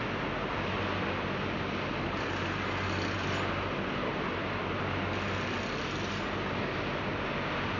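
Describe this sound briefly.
Sawmill machinery running steadily, a low hum under even mechanical noise.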